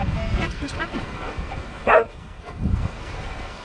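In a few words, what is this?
dog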